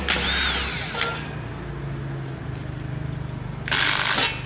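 Cordless drill-driver with a Phillips bit backing out the fan-guard screws of an electric motor: two short bursts of the drill running, one just after the start and one near the end, with a sharp click about a second in.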